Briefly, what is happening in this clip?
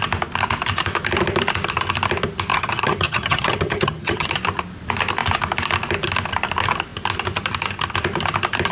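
Typing on an ROG Falchion Ace 65% mechanical keyboard with pre-lubed ROG NX Red linear switches: a continuous run of keystroke clacks with a few short pauses.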